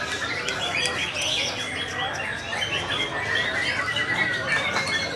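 Dense chorus of caged contest songbirds, including a white-rumped shama, singing at once in many overlapping chirps, trills and short whistled phrases.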